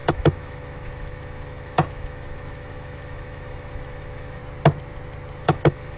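Computer mouse clicking: a quick double click, two single clicks, then another double click, over a steady low hum.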